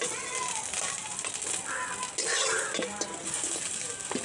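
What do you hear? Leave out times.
Flat metal spatula scraping and scooping fried tangra fish out of a hot wok, in several separate scrapes over a light sizzle of frying oil.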